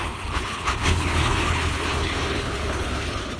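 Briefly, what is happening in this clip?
Belarus MTZ-820 tractor's four-cylinder diesel engine running steadily, a low drone with a few brief dips in level, as the tractor sits stuck in deep mud.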